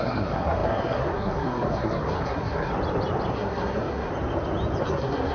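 Freight train of open-top coal gondola cars rolling past, a steady rumble and clatter of steel wheels on the rails.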